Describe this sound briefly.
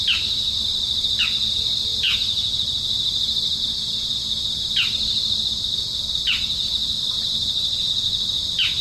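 Insects, crickets by the sound of it, droning steadily on one high pitch, while a bird gives short, sharply falling call notes.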